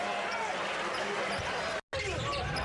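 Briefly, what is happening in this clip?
Arena sound of a college basketball game.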